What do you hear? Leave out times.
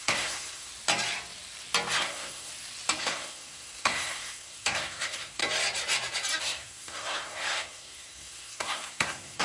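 Steel spatulas scraping and clacking on a Blackstone griddle's flat steel top, turning and piling shrimp, over a steady sizzle of shrimp frying in butter. The strokes come in irregular runs.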